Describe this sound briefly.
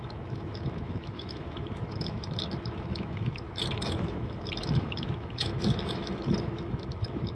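Riding noise from a bicycle on a paved path: steady rolling noise and a hum from the tyres, with scattered clicks and rattles.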